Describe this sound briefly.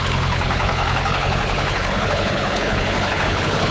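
Diesel engine of a Thaco truck loaded with acacia logs running steadily as the truck crawls over rough, cleared ground.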